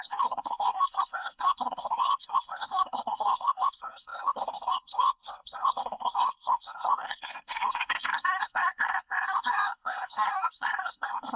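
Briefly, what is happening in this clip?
White-breasted waterhen chicks calling for their parent: a dense run of short, quickly repeated calls.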